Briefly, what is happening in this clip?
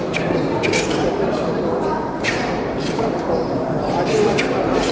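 Murmur of voices echoing in a large sports hall.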